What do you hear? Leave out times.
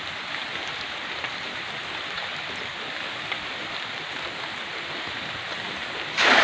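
Steady hiss of light drizzle over a small river.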